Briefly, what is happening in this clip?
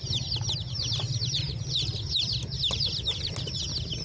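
Many birds chirping rapidly and continuously, with a few louder, harsher calls standing out now and then.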